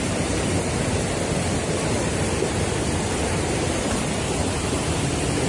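Fast-flowing river rushing steadily, an even, unbroken wash of water noise.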